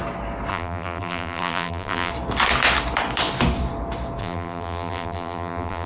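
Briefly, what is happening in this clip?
Paper pages of an A5 sketchbook being handled and turned: a few soft paper rustles.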